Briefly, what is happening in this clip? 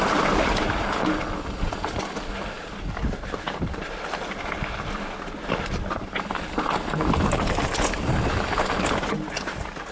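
Polygon Siskiu T8 mountain bike riding down a rocky trail: wind buffets the microphone and the tyres and bike rattle over rock.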